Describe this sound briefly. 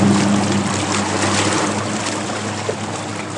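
An engine passing by.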